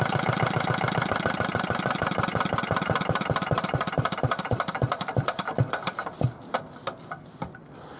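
Yanmar single-cylinder stationary diesel engine being shut down: its regular firing beats slow and space out as it runs down, with a few last widely spaced puffs before it stops about seven seconds in. A short hiss follows near the end.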